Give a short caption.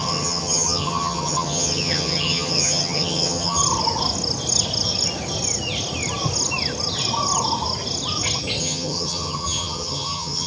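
Outdoor insect and bird ambience.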